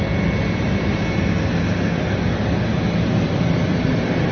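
Fume extractor for a fiber laser marking machine, its blower running steadily with a low hum.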